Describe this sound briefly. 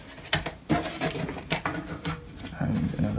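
A few light knocks and rubbing sounds as a sleeved power-supply cable and a plastic ruler are handled on a wooden desk.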